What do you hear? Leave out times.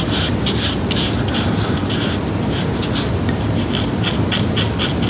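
Paintbrush stroking and dabbing on watercolour paper.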